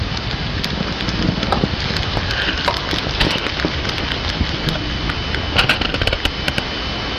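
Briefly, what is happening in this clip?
Syrian hamster chewing a leafy green vegetable close up: scattered crisp crunching clicks over a loud steady hiss, with a thin steady high tone.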